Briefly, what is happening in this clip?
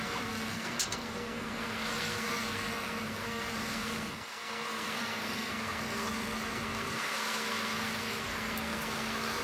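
Heavy diesel machinery running steadily under load, with a constant droning hum.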